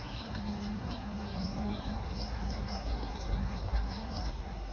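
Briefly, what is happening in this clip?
Young black redstarts calling: scattered sharp, very high ticks.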